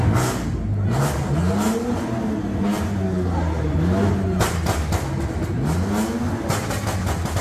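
Sports car engine being revved about three times while rolling slowly, each rev climbing and falling back. Sharp cracks sound between the revs, over a loud low engine rumble and crowd noise.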